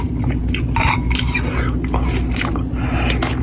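Close-up chewing of a spoonful of rice soaked in ramen broth: soft wet smacks and small mouth clicks, a little louder about a second in, over a faint steady low hum.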